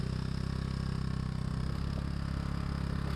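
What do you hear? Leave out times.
Motor scooter's small engine revving and held at high revs while its rear wheel spins in loose beach sand, the scooter bogged down and unable to move.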